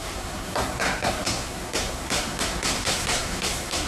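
Chalk writing on a chalkboard: a quick, uneven run of sharp taps and short scrapes as numbers are written, starting about a second in.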